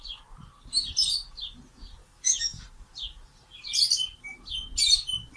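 Birds chirping in short, scattered high calls, in bunches every second or so.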